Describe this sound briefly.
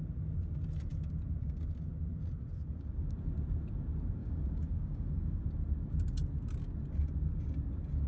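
Road noise inside a moving car's cabin: a steady low rumble of engine and tyres, with scattered small clicks and rattles.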